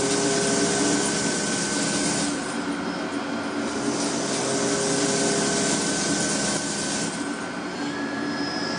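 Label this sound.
factory machinery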